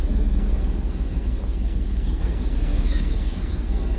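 Small birds chirping in short, high calls several times, over a steady low outdoor rumble.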